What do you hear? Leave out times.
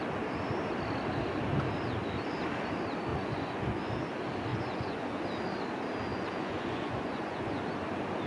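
Steady rush of wind with occasional low buffets on the microphone, while small birds twitter in quick, high chirps and whistles throughout.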